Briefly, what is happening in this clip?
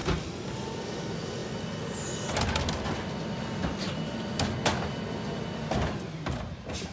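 New Way rear-loader garbage truck on a Freightliner chassis, its diesel engine running steadily as it creeps along.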